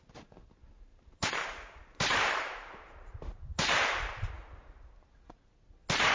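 A .22 semi-automatic rifle fired four times at uneven intervals. Each sharp crack trails off over about a second.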